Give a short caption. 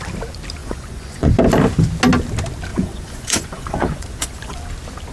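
Knocks and clicks of handling aboard a small open boat as a ling is brought in by the trace.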